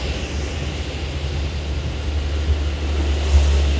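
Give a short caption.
Outdoor background noise: wind buffeting the microphone in a low, fluttering rumble over a steady hiss.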